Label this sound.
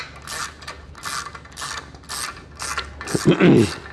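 ratchet wrench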